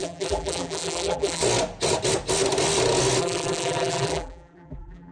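Cordless impact driver spinning a bolt through a 7/16-inch socket to set a plus nut (blind rivet nut), compressing its sleeve against the van's floor sheet metal. It is pulsed in several short bursts, then run in one continuous burst of about a second and a half that cuts off near the end.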